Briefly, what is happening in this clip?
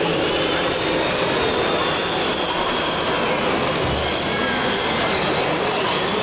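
High-pitched whine of the small electric drive motors and gearboxes of 1/14-scale RC crawler bulldozers, rising and falling in pitch as they drive and push dirt, over the steady hubbub of a crowded exhibition hall.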